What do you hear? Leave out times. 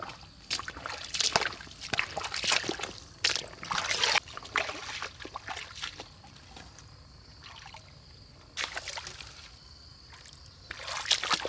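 Rubber boots wading through shallow muddy water, sloshing and splashing in several bouts as a hand reaches in to pick snails off the bottom. A steady high thin tone runs underneath.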